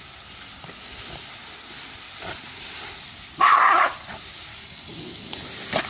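A dog barks once, about three and a half seconds in, as it snaps at the water spray, over the steady hiss of a garden hose spray nozzle.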